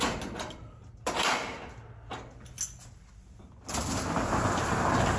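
Padlock and sliding latch on a storage unit door clicking and clacking as they are undone. About three and a half seconds in, the corrugated metal roll-up door starts rattling loudly as it is pushed up.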